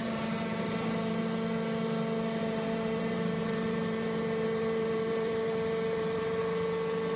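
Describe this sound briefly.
Hydraulic wood-shavings baling press running with a steady hum from its motor and hydraulic pump. The hum changes tone several times as the press works through its cycle, and a few short knocks come from the machine.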